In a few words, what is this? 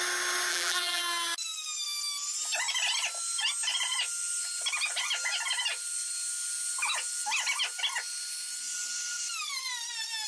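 router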